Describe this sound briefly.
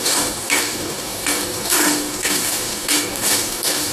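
A steel spoon stirs and scrapes thick masala paste frying in oil in a steel kadai, clinking often against the pan over a steady sizzle.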